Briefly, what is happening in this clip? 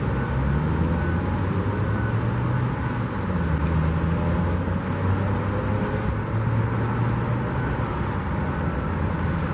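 A motor vehicle engine running close by, its pitch rising and falling a few times over a steady noisy rumble.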